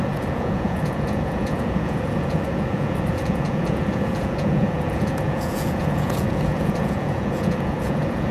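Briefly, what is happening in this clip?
JR Hokkaido 789 series electric train running at speed, heard from inside the passenger car: a steady rumble of wheels on rail with a steady high hum above it.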